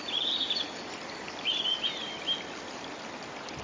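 Shallow woodland stream trickling steadily over leaves and twigs, with a songbird calling in short chirps during the first two and a half seconds.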